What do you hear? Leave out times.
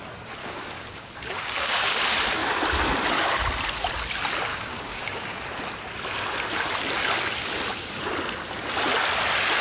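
Small lake waves washing in over a pebble shore.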